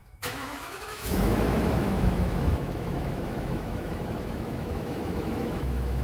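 Ford 6.8L V10 engine starting: the starter cranks for about a second, the engine catches with a brief rev, then settles into a steady idle. It is being run up to operating temperature to warm the oil before an oil change.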